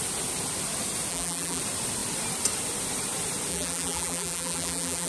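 A river rushing over rocks, a steady even noise, with one brief click about two and a half seconds in.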